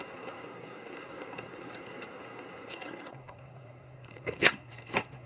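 Keurig single-serve coffee maker brewing into a mug, a steady low hum for about three and a half seconds. After that, a few sharp knocks and clinks near the end as creamer is poured into the mug.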